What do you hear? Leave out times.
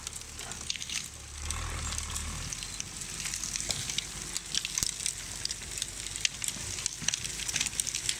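Irregular crunching and crackling underfoot over brush and frozen snow.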